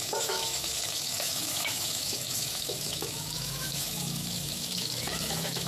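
Hot oil sizzling in a clay kadhai as fried stuffed tinda are lifted out with a steel spoon, with a few clinks of the spoon against the pot and a steel plate; the sharpest clink comes a little under two seconds in.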